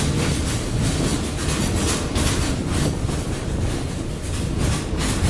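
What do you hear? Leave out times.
Loaded container flat wagons of a freight train rolling past, the wheels clacking again and again over rail joints above a steady low rumble.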